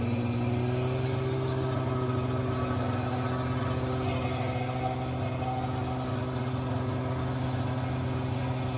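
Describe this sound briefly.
Polaris Widetrak LX snowmobile engine running steadily as the machine is ridden, its pitch holding nearly level with small rises and falls.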